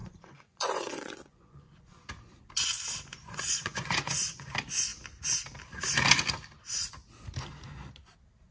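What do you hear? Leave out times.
Plastic toy car wash playset being handled: an irregular string of clicks, scrapes and taps as toy cars are pushed through it and its parts are pressed.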